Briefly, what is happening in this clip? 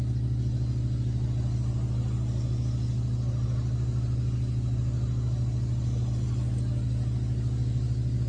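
Carpet-cleaning machine running with a steady low hum while it supplies the pre-spray hose.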